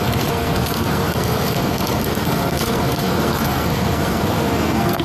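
Steady background noise with a faint hum, likely a fan or heater running in the shop, with a few light clicks and one sharper click about five seconds in.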